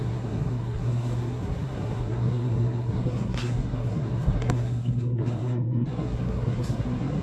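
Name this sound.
refrigerator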